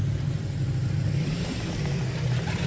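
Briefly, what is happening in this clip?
Absima Sherpa RC crawler's Fusion Pro brushless motor and drivetrain whining at crawling speed, the pitch stepping up and down with the throttle.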